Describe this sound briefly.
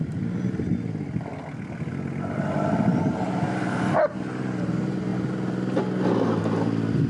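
Nissan Patrol 4x4's engine pulling at low speed under load as it crawls up a heap of loose soil, its note rising and falling with the throttle.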